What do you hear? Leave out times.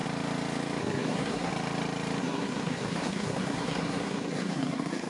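Riding lawn mower's small engine running steadily at high throttle while driving through mud. Its pitch dips and recovers now and then as the load on it changes.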